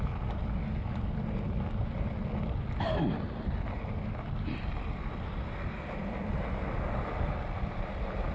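Mountain bike rolling over a dirt trail: a steady rumble of tyres on dirt with wind buffeting the microphone. About three seconds in, a short pitched squeal falls sharply in pitch, and a fainter one follows a second and a half later.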